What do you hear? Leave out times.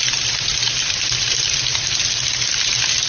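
Wood fire crackling: a dense run of irregular sharp pops and snaps over a low steady hum.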